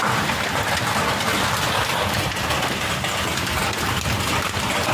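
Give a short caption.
Heavy rain mixed with hail pelting a corrugated metal roof: a steady, dense clatter of many small hits.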